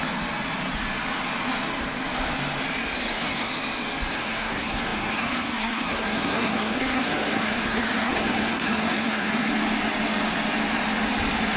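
Two robot vacuum cleaners running at once, a Xiaomi STYTJ02YM vacuum-mop and an older iRobot Roomba: a steady whirr of suction fans and brush motors, with a low hum that grows stronger about halfway through.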